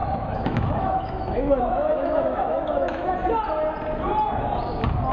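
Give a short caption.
Basketball game in a gymnasium: a ball bouncing on the hardwood court under constant crowd and player voices.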